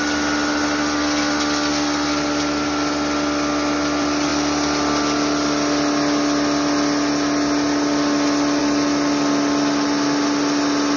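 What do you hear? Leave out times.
Model 198 hammer mill running steadily while grinding hemp hurd through a 4 mm screen: a loud, even machine hum with one strong steady pitch.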